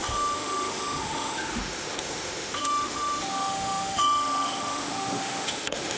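Wind chimes ringing: several long, steady tones of different pitches, struck at irregular moments and overlapping as they ring on. A few sharp clicks come near the end.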